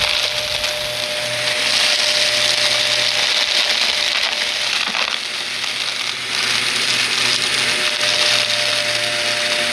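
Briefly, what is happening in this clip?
Vacuum cleaner running steadily, with crackling and crunching as it sucks up dry, crunchy debris.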